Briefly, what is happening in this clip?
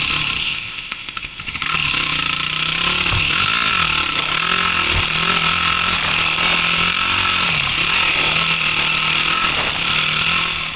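Dirt bike engine being ridden hard, its pitch rising and falling over and over as the throttle opens and closes.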